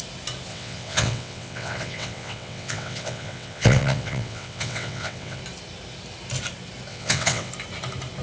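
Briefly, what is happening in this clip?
Metal tongs clicking and tapping against a stainless steel pot while turning kerupuk crackers frying in oil.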